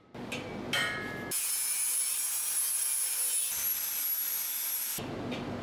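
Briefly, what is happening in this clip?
Angle grinder with a cut-off wheel cutting through steel square tubing, a high whine over a dense hiss, in several separate stretches with short breaks between them.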